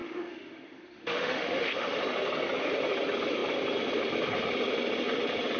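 Water from an outdoor tap running into a galvanised metal watering can: a steady rushing hiss that starts abruptly about half a second in.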